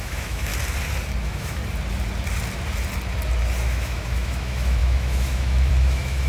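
A low, steady rumble that swells between about four and six seconds in.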